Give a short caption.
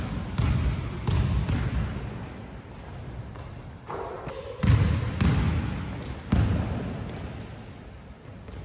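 A basketball being dribbled on a hardwood gym floor, with irregular bounces echoing through a large sports hall. Short high-pitched sneaker squeaks on the court come in between the bounces.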